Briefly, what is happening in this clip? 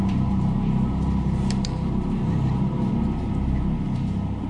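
A steady low drone from the film's background score.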